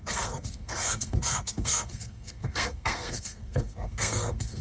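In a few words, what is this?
marker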